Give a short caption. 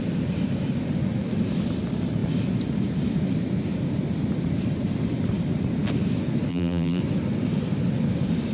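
Steady low rumble of wind and surf at the seashore.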